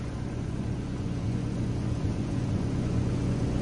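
Excavator engine idling steadily, an even low hum that grows slightly louder toward the end.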